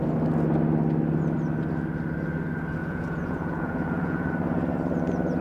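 Saab B17A's Twin Wasp 14-cylinder radial engine and propeller droning steadily in flight. The drone swells slightly about a second in.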